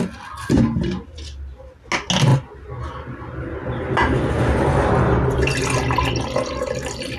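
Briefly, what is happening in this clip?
Kvass poured from a large glass jar into a ceramic mug.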